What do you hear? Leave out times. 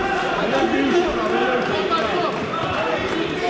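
Boxing-match crowd, many voices talking and shouting at once in a hall.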